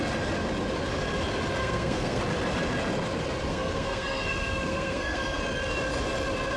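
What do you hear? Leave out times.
Empty hopper cars of a freight train rolling past close by: loud, steady rumble and rattle of wheels on rail, with a continuous high-pitched wheel squeal in several tones over it.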